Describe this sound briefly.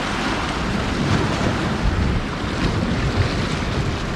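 Sea water washing against a stone breakwater, with wind buffeting the microphone in low gusts.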